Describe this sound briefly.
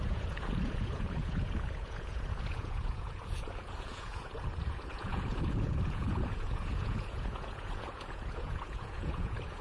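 Pond water splashing and churning as a dense shoal of pangas catfish and tilapia feed at the surface. Uneven low gusts of wind buffet the microphone.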